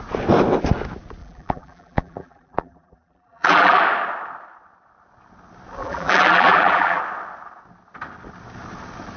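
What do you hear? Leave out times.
Firecrackers going off: a scatter of sharp cracks.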